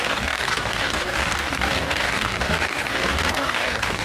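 Steady rain pattering, a dense even patter of many small drops.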